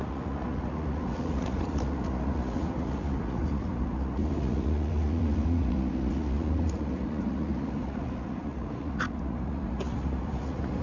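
Steady low background rumble that swells a little about halfway through, with a light, sharp click near the end.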